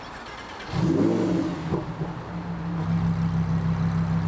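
Lamborghini Huracan STO's naturally aspirated V10 starting up: about a second in it fires with a loud rising flare of revs, then settles within a couple of seconds into a steady idle.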